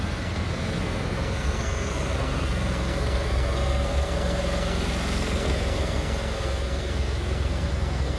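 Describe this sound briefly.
Road traffic running along a multi-lane city street.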